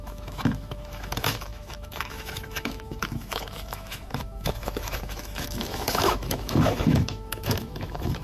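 Cardboard box being opened, with a couple of sharp clicks near the start, then clear plastic packaging crinkling and rustling through the second half as the powerbank is taken out.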